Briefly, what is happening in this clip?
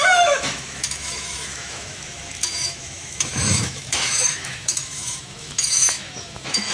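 Dosa batter sizzling on a hot iron tawa, with scattered clicks and clatter throughout.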